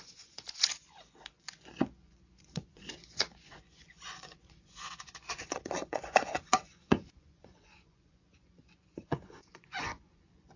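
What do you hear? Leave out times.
Slime being handled in and out of its plastic jar: sharp taps and clicks on the jar, and short crackly, tearing squishes as fingers press and pull the clear jelly slime, in separate bursts.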